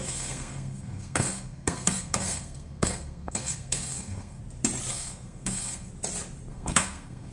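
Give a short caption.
Sieving machine sifting granulated palm sugar.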